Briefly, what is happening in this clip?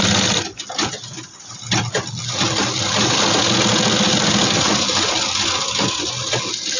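Black straight-stitch sewing machine running in stretches, stitching a collar onto a shirt's neckline.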